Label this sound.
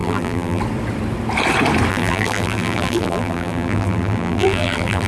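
pool water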